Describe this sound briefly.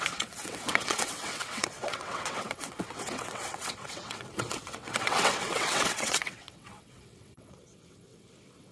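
Packaging crinkling and rustling, with tearing crackles, as a new alternator is unpacked.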